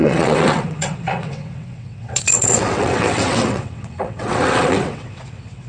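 Hand tools and metal parts clattering and scraping while a part is unbolted from a Honda HR215 lawnmower, with a sharp ringing metal clink about two and a half seconds in. A steady low hum runs underneath.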